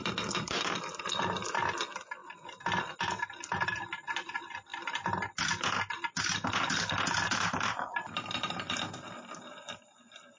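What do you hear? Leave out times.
Small balls rolling and clattering down wooden marble-run tracks: a dense, uneven rattle of balls knocking against the wood and each other.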